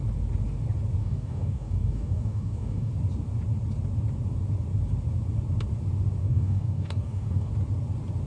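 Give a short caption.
Steady low rumble of a passenger train running along the track, heard from inside a coach, with a few sharp clicks scattered through it.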